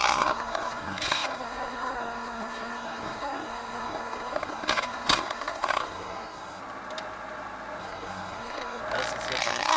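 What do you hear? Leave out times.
Engine and road drone heard from inside a moving vehicle, with several short, louder rushes of noise over the top.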